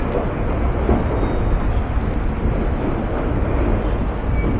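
Steady outdoor city street ambience: a low rumble of traffic under an even wash of noise.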